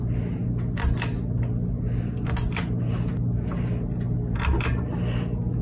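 Ceiling fan pull-chain switch clicking: three pulls, each a quick double click, over a steady low hum.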